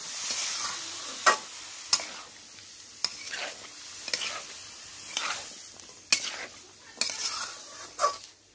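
Spatula stirring and scraping chopped white pumpkin in a metal kadai, the pieces frying with a sizzle. Knocks and scrapes against the pan come roughly once a second, and the sizzle fades toward the end.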